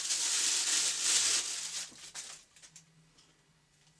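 Plastic packaging crinkling as a camera lens is unwrapped. The rustle is steady for about two seconds, then thins to a few light handling clicks.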